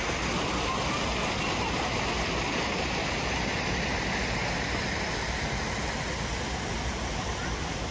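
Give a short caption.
Steady rushing water of a small rock-garden waterfall.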